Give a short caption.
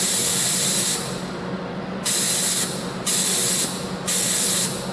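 YHM CF-303 CNC compression spring coiling machine running in repeated cycles.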